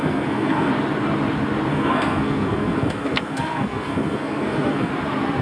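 Heavy machinery running steadily with a low hum, with a few light metallic clinks about halfway through.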